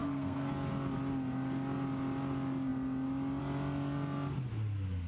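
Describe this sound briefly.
Off-road 4x4's engine revving as it crawls over rocks.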